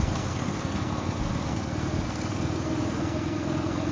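Motorcycle engine running steadily while riding, its hum getting stronger and rising slightly in pitch in the second half.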